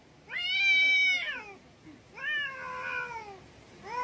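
Domestic cat yowling in a face-off with another cat: three long, drawn-out calls, the first the loudest, rising then falling in pitch, the second sliding downward, and a third starting near the end and held. These are the threat yowls of an angry cat.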